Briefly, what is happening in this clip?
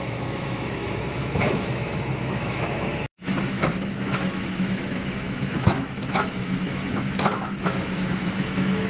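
Kobelco SK200 hydraulic excavator running steadily while it works, with repeated sharp clunks and knocks as its bucket and tracks shift limestone rocks.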